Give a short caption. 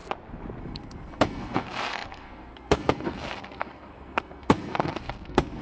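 Aerial fireworks shells bursting in quick succession.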